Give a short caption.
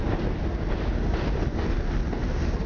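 New York City Subway 1 train cars rolling past close by: a loud, steady rumble of steel wheels on the rails, with clicking as the wheels pass over rail joints.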